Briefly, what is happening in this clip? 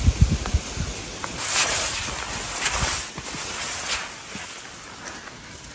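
Handheld outdoor recording on a rocky hiking trail.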